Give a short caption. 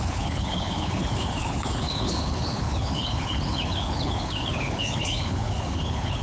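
Small birds chirping and singing in many short, high, quick notes over a steady low background rumble.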